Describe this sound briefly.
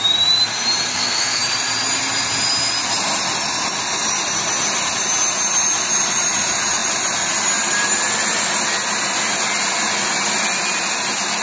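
Turboprop engine of a PTDI N219, a Pratt & Whitney Canada PT6A, spooling up during start: a loud turbine whine that rises steadily in pitch, several high tones climbing together.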